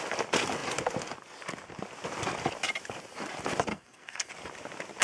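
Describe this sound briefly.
Close handling noise: rustling and crinkling with scattered sharp clicks and snaps.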